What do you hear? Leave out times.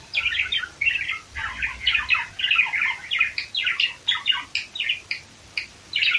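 Female budgerigar singing.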